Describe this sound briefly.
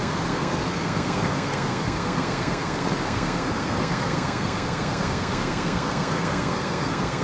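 Steady rushing roar of the flooding Tule River, a brown torrent in spate, mixed with falling rain.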